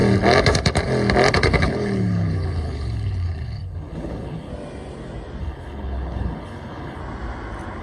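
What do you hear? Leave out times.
Audi RS6 Avant (C7) twin-turbo V8 revved several times while standing, pitch rising and falling, with sharp exhaust crackles over the revs.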